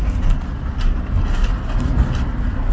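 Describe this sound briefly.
Volkswagen Kombi van on the move, heard from inside the cabin: a steady low engine and road rumble with occasional small knocks and rattles.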